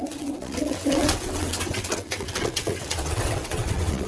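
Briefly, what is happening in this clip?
Racing pigeons cooing, low throaty coos repeating over and over.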